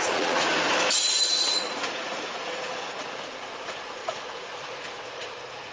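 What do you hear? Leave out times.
LDH diesel-hydraulic shunting locomotive running light at low speed past the camera, engine running.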